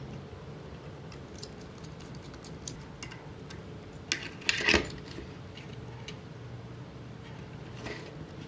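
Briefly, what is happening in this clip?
Small hard clicks and clinks of a small screwdriver, tiny screws and metal tool against 3D-printed plastic parts during hand assembly.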